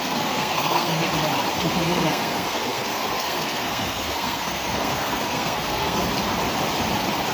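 Steady flowing of a fast river current, with faint voices in the first couple of seconds.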